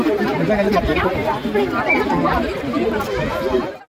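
People talking, several voices overlapping in casual chatter.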